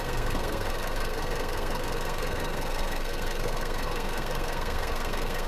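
Toyota Corolla GLI's four-cylinder petrol engine idling steadily while misfiring on one cylinder, a fault later traced to a bad spark plug.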